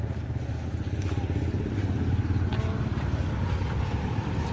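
A motor vehicle engine running steadily close by: a low, even rumble with no change in pitch.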